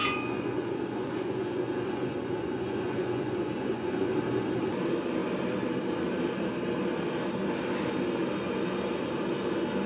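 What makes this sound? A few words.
gas forge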